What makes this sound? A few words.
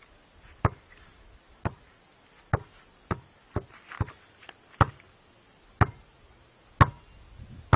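ball slap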